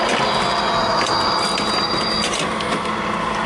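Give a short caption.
Model railway trains running: a steady electric whine.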